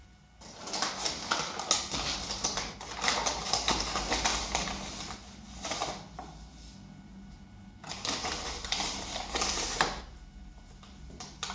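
Crinkling and rustling of a flour packet in several bursts as it is handled and flour is shaken out onto the counter.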